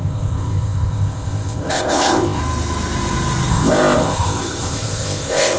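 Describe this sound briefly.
CSX freight train led by two GE diesel locomotives, an ES44AH and a C40-8W, approaching and passing, its air horn playing a horn show: a long string of short toots and held blasts that grow louder as it nears.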